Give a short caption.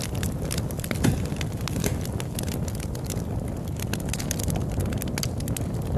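A fire crackling: a steady low rumble of flame with irregular sharp pops and snaps, a few of them louder than the rest.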